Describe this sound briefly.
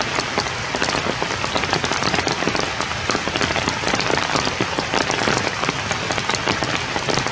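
Rain pattering steadily, a dense crackle of many small drops on leaves and wet ground.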